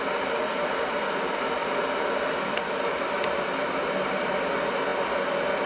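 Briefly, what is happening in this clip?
A steady, even rushing noise with a faint hum mixed in, unchanging throughout.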